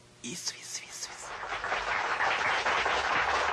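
A man whispering a few words, followed by a noisy wash that builds and grows louder toward the end.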